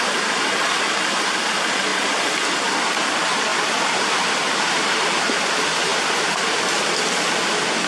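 A steady, even hiss of outdoor background noise, with a few faint ticks.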